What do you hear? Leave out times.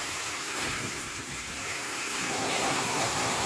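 Rough surf washing in and breaking against shoreline rocks and driftwood.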